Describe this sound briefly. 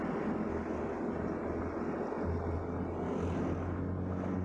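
Motorcycle engine running under way, heard from the rider's seat over road and wind noise.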